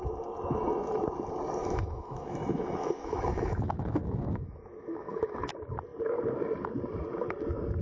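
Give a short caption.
Muffled underwater noise heard from a camera below the surface: water rushing and bubbling in uneven surges, over a steady hum.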